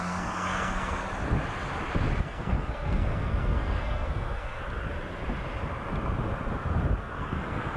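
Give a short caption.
Wind buffeting an outdoor camcorder microphone.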